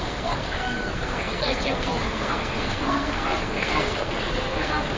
Taipei Station, Taipei City - Walk into the station
Walk into the station, Walking on the ground floor
Taipei City, Taiwan